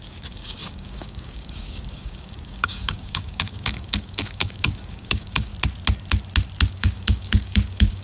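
A hammer tapping a ground pin into the soil to hold down insect netting: about two dozen quick, sharp strikes, roughly four a second, starting about two and a half seconds in with a short break midway and stopping a couple of seconds before the end.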